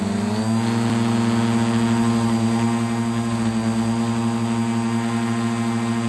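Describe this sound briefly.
Quadcopter's electric motors and propellers whining in flight, several steady tones together that shift in pitch a few times as the throttle changes, with a pulsing beat between the motors.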